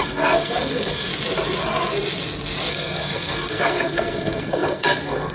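Pomfret fish sizzling in oil in a flat frying pan while a metal spatula scrapes under the pieces to lift them out, with a single sharp clink of the spatula about five seconds in.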